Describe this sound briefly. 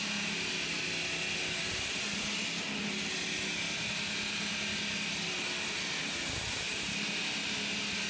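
Automatic track-mounted circular saw cutting a concrete slab: the blade grinds through the concrete with a loud, steady, high-pitched hiss.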